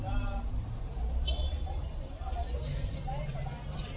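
Street traffic: car engines running at low speed, a steady rumble, with people's voices in the street.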